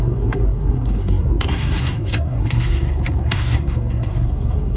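Plastic fork scraping and clicking against a plastic takeout bowl while scooping macaroni: a scatter of short, sharp scrapes and taps over a steady low hum.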